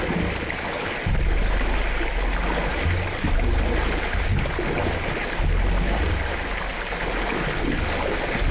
Maneiciai., Lithuania, water pipe bass